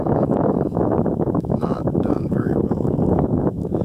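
Strong wind buffeting the microphone: a loud, steady, rough rumble.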